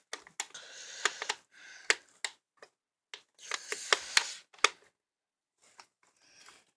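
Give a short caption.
Irregular sharp clicks and taps, with two short stretches of scraping, as a Phillips screwdriver and the plastic parts of a Shark vacuum power head are handled.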